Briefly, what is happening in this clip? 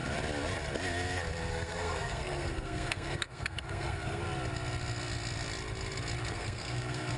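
Kawasaki KX250 two-stroke dirt bike engine under way, its pitch rising and falling as the throttle is worked, over a heavy low wind rumble on the microphone.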